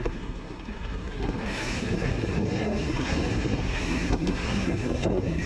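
Wind rushing over the microphone and the tyre and trail noise of a mountain bike being ridden on dirt singletrack. It gets louder about one and a half seconds in, with two sharp knocks near the middle.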